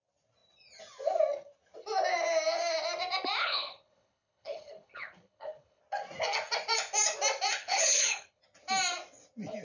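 Toddler laughing hard in bursts: one drawn out for about two seconds, then a long run of quick laughs, with shorter laughs near the end.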